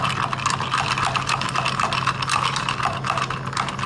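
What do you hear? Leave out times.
A metal spoon stirring ice cubes and watermelon pieces in a drinking glass, with fast, continuous clinking of spoon and ice against the glass.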